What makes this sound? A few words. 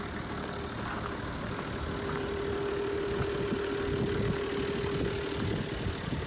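diesel engine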